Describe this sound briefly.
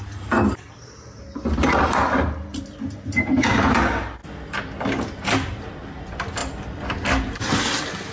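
Several bursts of household knocks and clatter, with a low steady hum underneath.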